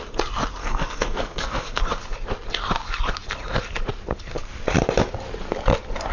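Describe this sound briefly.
Frozen basil seed ice being bitten and chewed close to the microphone: a steady, irregular run of sharp cracks and crunches, with some bites louder than others.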